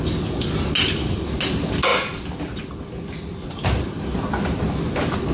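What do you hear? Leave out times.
Close-miked eating and drinking.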